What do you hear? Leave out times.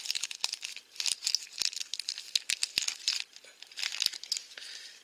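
A crinkly plastic blind bag being squeezed and pulled open in the fingers: a steady stream of crinkling and crackling dotted with small clicks, with a few brief lulls.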